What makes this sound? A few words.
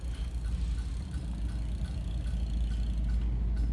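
train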